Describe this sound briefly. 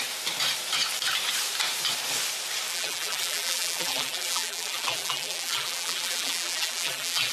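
Pad Thai noodles sizzling as they stir-fry in a wok, with a metal ladle scraping and clinking against the pan as they are turned.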